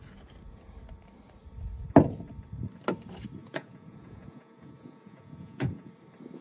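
A plastic blender cup set down with a sharp knock about two seconds in, then a few lighter taps and one more knock near the end as a knife and tomatoes are handled.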